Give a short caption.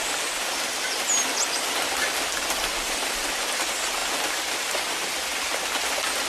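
Steady rain falling on a conifer's foliage and a grass lawn: an even hiss with a fine patter of individual drops.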